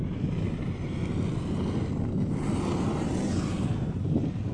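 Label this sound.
wind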